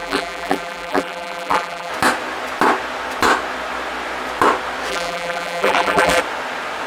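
Soft-faced mallet blows on the hub of a yard-wagon wheel, knocking a bearing into it. About ten single sharp knocks come roughly half a second apart, then a quick flurry of lighter taps near the end.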